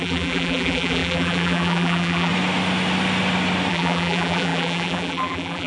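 Steady engine hum of heavy earthmoving machinery. Its pitch steps up about a second in, then holds, and it eases off slightly near the end.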